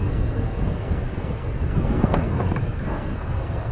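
Strong wind buffeting the microphone in a steady low rumble, with surf breaking on the beach underneath.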